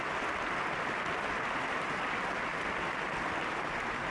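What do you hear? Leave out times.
Concert audience applauding: dense, steady clapping that neither builds nor dies away.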